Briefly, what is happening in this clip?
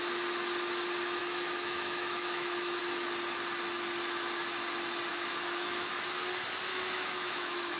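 Stand-mounted electric diamond core drill running steadily with a constant motor whine and hum, its water-cooled core bit cutting into a concrete floor as the feed handle is turned.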